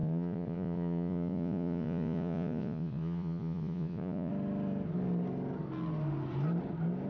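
C5 Corvette drift car's engine held high in the revs while drifting, heard from inside the cabin; the revs dip and climb back again about four times.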